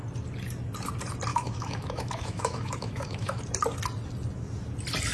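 Chicken broth pouring in a thin stream from a carton into a glass measuring cup, with small drips and gurgles as it fills. A brief rise in noise near the end.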